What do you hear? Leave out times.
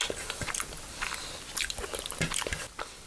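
Mouth sounds of someone eating rice and curry by hand: wet chewing, lip smacks and sucking at the fingers, in many sharp irregular clicks.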